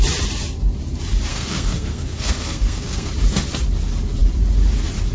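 Thin plastic shopping bag rustling and crinkling in short bursts as it is handled, over a steady hiss.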